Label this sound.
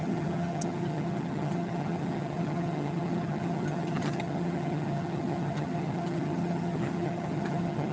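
airliner cabin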